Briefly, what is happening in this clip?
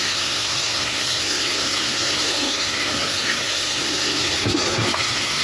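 Kitchen tap running steadily into the sink, the water going down a drain just cleared of a grease and food clog.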